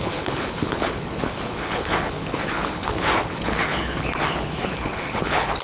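Footsteps on stone paving, a walking pace of sharp clicks and scuffs about twice a second, the sharpest one near the end.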